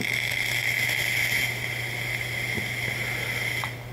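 A long draw on a vape: air drawn through the tank atomizer's airflow while the coil fires, an airy hiss with a high whistle, louder for the first second and a half, then fainter, and stopping just before the end.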